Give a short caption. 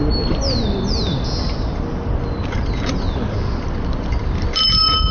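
Small birds chirping in quick falling notes over the steady low rumble of wind and road noise from a slowly rolling bicycle.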